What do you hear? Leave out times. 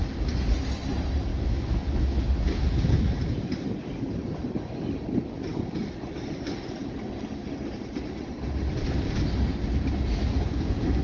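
Loaded freight cars of a manifest train rolling past: a steady rumble of steel wheels on the rails with clicking and clacking from the wheels and trucks.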